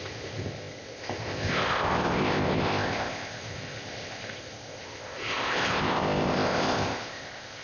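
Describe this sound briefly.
Small Mediterranean Sea waves breaking and washing up a sand-and-pebble beach.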